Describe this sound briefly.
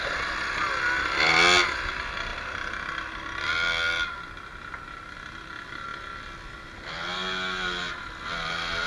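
Mini cross dirt bike's small engine being ridden, revving up and dropping back over and over, its pitch rising with each burst of throttle.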